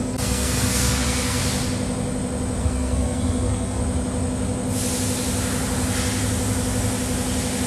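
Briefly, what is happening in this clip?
Steady mechanical background hum, with a few brief scrapes and rustles as the engine's cylinder head cover is worked loose by hand.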